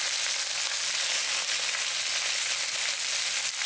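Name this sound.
frying pan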